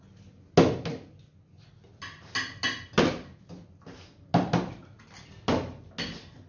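A partly filled plastic water bottle being flipped and landing on a wooden table, knocking down about once a second with short hollow thuds, with a few lighter clinks in between.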